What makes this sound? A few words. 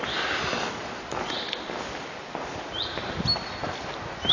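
footsteps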